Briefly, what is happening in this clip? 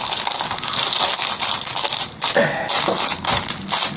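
Plastic wrapping crinkling as an unopened, cellophane-wrapped pack from a mahjong set is handled and put back into its case, with irregular small crackles and ticks throughout.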